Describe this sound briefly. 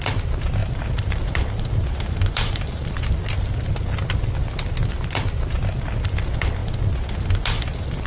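Crackling fire: sharp, irregular snaps and pops.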